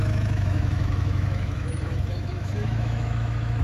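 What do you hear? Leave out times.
Railroad crossing bells ring steadily over the fading rumble of a departing freight train.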